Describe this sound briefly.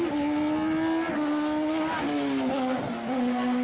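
Sports prototype race car engine at full throttle, its pitch climbing and stepping with each gearchange.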